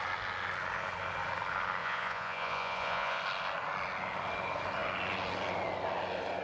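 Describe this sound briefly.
PZL SW-4 light helicopter in low flight: its single turboshaft engine's whine, with a thin high steady tone, over the steady low thrum of the main and tail rotors.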